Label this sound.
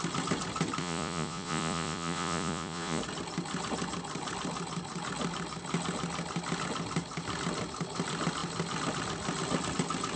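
sewing machine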